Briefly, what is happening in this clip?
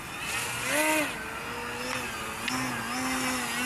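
Electric motor and propeller of an E-flite Eratix 3D flat-foam RC aerobatic plane hanging nose-up in a hover, its whine going up and down with throttle.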